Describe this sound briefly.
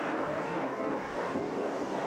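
Thunderstorm.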